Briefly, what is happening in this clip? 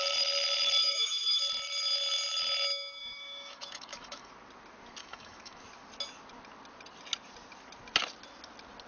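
Brass French cage alarm clock movement: scattered clicks and knocks as it is handled.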